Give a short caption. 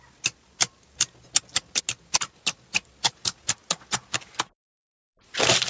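Slime being squeezed and kneaded by hand: rapid crackling pops and squelches as trapped air bursts. Part of it is foam-bead slime.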